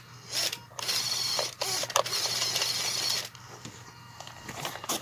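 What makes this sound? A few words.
RC truck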